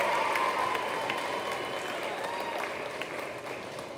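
Audience applauding, dense clapping with a few voices over it, slowly fading toward the end.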